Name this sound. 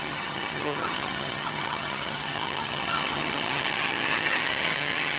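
train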